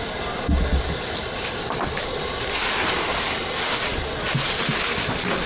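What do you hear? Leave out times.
Kitchen clatter of soup-making: scattered sharp clinks and knocks of utensils and dishes over a steady background hiss.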